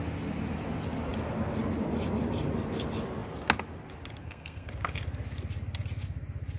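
Knife cutting through a whole tuna on a cutting table: wet scraping and squishing cuts with small clicks, a sharp knock about three seconds in and a smaller one a little over a second later as the blade meets bone or board. A low steady hum runs underneath.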